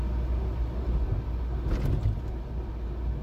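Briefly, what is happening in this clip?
Alfa Romeo 75 driving, heard from inside the cabin: a steady low engine and road rumble with a faint engine whine that drifts gently up and down. A single brief knock sounds late on.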